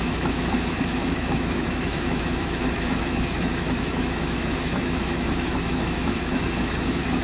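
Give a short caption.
A pressure washer's water jet hissing against an excavator's steel crawler track and undercarriage, over a steady engine running at idle.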